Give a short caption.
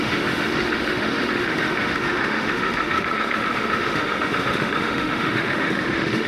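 Multi-cylinder diesel engine that powers a sawmill's band saw, running steadily at an even speed.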